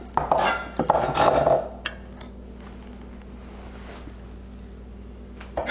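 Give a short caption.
Chef's knife scraping finely chopped parsley across a plastic cutting board in a run of short rasping strokes.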